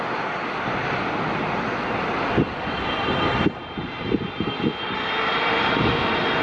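Korean Air Boeing 777-300ER's General Electric GE90-115B turbofans powering up for takeoff: a steady jet roar, with a high fan whine coming in about halfway and the sound growing louder near the end. Irregular low thumps of wind buffet the microphone.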